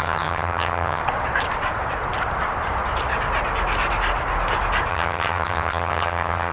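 A group of dogs moving about and playing close by, with scattered light rustles and clicks from their feet on grass and dead leaves over a steady background hiss.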